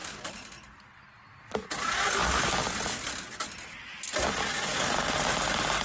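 Old Ford truck engine being cranked over by its starter, hot-wired from the battery, in two bursts that each start abruptly, the first about one and a half seconds in and the second a couple of seconds later. It is a start attempt with a freshly fitted condenser and coil after a weak spark.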